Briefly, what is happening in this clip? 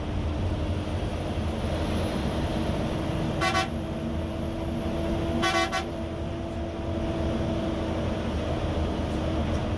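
Steady engine and road drone of a vehicle on a highway.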